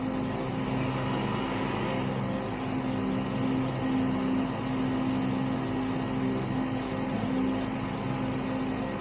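Vintage Ski-Doo snowmobile's two-stroke engine running at a steady cruising speed, its pitch wavering a little.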